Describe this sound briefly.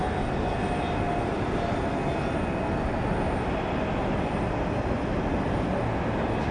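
Boeing 757-232 airliner rolling out after landing.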